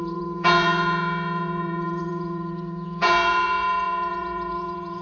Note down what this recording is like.
An der Dorfkirche. Der Klang der 11 Uhr Glocken. At the church of the village. The sound of the 11 o clock bells.